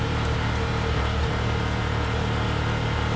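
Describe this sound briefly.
Can-Am Commander side-by-side UTV engine running at a steady speed while driving, with an even drone and no change in pitch.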